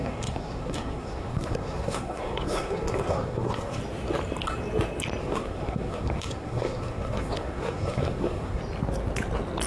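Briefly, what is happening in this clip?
Close-miked eating: a person chewing mouthfuls of rice and chicken curry eaten by hand, with many short mouth clicks and smacks.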